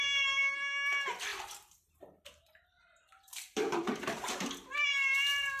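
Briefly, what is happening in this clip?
Domestic cat meowing during a bath.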